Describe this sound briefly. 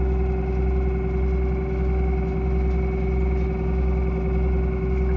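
The boat's engine running steadily: a constant low drone with a steady hum over it, unchanging in pitch and loudness.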